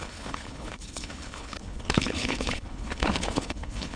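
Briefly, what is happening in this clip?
Soft gym chalk and reformed chalk blocks crushed and crumbled by hand: irregular dry crunching and crackling as the chalk breaks and powder falls.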